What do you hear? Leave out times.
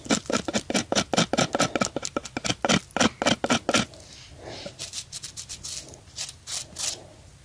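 Mora Bushcraft Black knife shaving a bark-covered branch.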